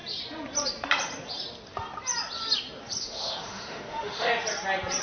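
Field hockey match ambience: distant voices and bird chirps, with sharp knocks of stick on ball about a half and one and a half seconds in.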